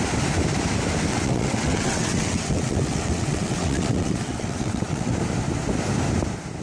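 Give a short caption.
Breaking surf washing and hissing in the shallows, with wind buffeting the microphone.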